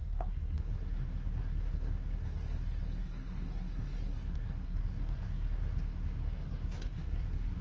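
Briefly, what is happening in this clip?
Steady deep rumble of running machinery.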